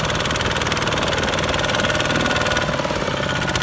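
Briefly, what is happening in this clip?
Kubota ZT155 walking tractor's single-cylinder diesel engine running steadily close up while hauling a sack-laden trailer through mud.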